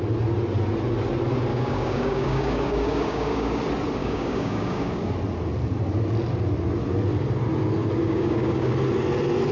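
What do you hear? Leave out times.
A pack of pure stock dirt-track race cars running around the oval, many engines at once, their pitch rising and falling as the cars power down the straights and lift for the turns.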